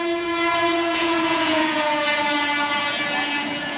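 Locomotive horn held in one long continuous blast, its pitch sinking slowly, over the rumble of a train on the track.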